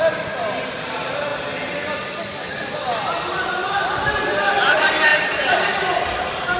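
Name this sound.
crowd voices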